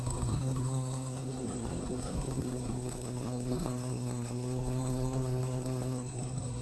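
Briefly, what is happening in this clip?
F330 quadcopter's four Turnigy SK3 brushless motors spinning 8045 propellers, a steady buzzing hum whose pitch sags and climbs as the throttle changes.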